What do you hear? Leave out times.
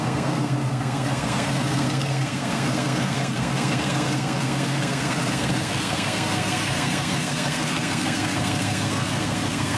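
Chevrolet Silverado pickup's engine running steadily at low revs.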